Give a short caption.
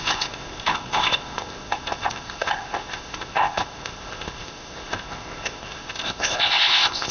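Scattered light metallic clicks and clinks as a brake-shoe spreading tool is handled and fitted across the shoes of a rear drum brake.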